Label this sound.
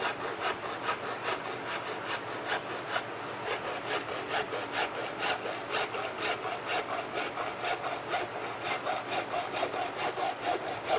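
hacksaw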